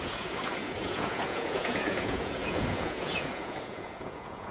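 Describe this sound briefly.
Medway freight train approaching and passing close.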